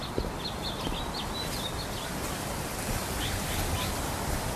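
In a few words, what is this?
birds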